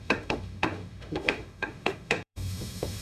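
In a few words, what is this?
frying pan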